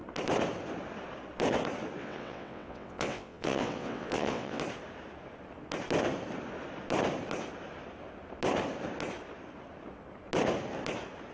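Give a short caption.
Brocade Crown 25-shot fireworks cake firing its shots straight up one after another.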